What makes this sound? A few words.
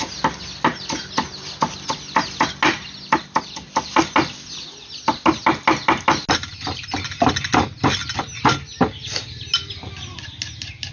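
knife chopping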